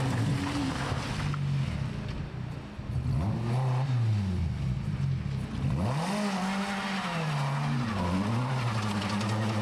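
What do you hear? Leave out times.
Rally car engines on a gravel stage, revving hard and dropping back repeatedly as the cars brake, change gear and accelerate through the corners.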